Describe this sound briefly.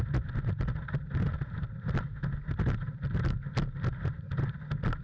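Muffled wind-and-water rumble picked up by an action camera on the nose of a planing windsurf board, with frequent irregular knocks and splashes as the board slaps through the chop.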